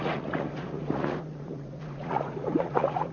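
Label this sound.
water splashing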